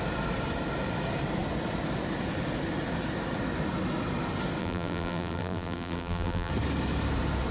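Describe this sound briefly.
Cabin noise of a vehicle driving slowly on a dirt road.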